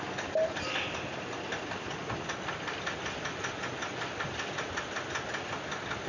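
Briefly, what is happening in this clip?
Wooden spoon stirring thin rava dosa batter in a steel bowl: a steady run of quick, even scraping and knocking strokes.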